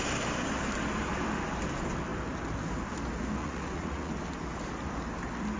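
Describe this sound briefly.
Street traffic: cars passing one after another, the noise swelling and fading as each goes by, with one sharp short tap or knock late on.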